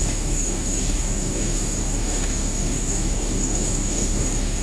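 Insects chirring in a steady high drone that pulses slightly, over a steady low rumble.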